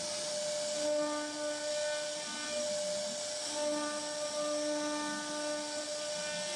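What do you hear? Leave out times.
CNC router carving a wooden door panel: the spindle holds one steady high whine over the hiss of the bit cutting wood.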